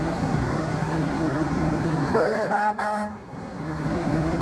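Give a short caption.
Steady road-vehicle noise.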